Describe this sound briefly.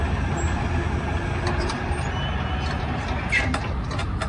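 Steady low rumble of the departing train and the street while the railroad crossing gate arms rise.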